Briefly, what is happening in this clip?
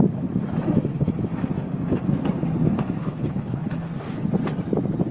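Honda AquaTrax personal watercraft running at speed some way off, a steady engine drone. Short irregular knocks and slaps sound close by, with some wind on the microphone.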